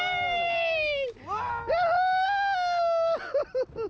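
Men's excited, drawn-out shouts: one long cry that slides down in pitch, then a second, longer held one, cheering as a hooked tautog (blackfish) comes up at the surface.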